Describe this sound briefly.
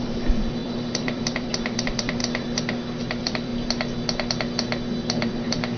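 Runs of rapid light clicking.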